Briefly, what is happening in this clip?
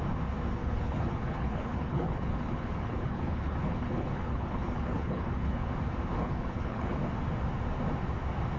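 Running sound inside a JR East E721-series electric train car (KuMoHa E721) between stations: a steady rumble of wheels on rail at an even pace.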